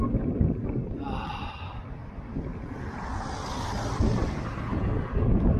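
Wind buffeting the microphone of a camera on a moving bicycle, a low gusty rumble. Around the middle a broad hiss swells and fades: a car overtaking on the road.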